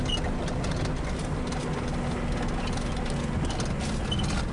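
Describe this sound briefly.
A vehicle's engine and tyres on a dirt road, heard from inside the cabin as a loud, steady low drone.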